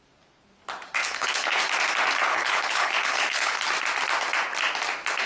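Audience applauding, breaking out abruptly about a second in.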